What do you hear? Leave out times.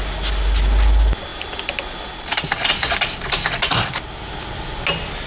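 Light metallic clicks and taps as a starter motor's aluminium end housing is handled and set on a press bed under the ram.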